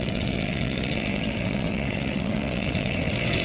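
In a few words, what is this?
chainsaw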